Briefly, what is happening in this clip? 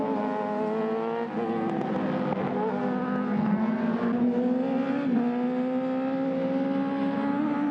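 Formula Challenge single-seater race car engine at racing speed, its note climbing in pitch and falling back repeatedly as the driver accelerates, shifts and lifts for corners.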